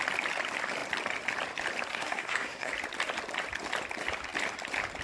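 Teachers and schoolchildren applauding, many hands clapping quickly and unevenly.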